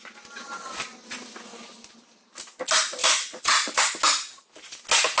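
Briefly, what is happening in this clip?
Quick bursts of sharp clicks and snaps as aluminium foil insulation is pressed and fastened onto a half-round wooden lid with a small hand tool, with short quiet gaps between the bursts.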